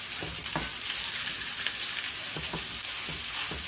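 Beef burger patties sizzling in hot oil in a frying pan, with several clicks and scrapes of a slotted spatula against the pan as the patties are turned over.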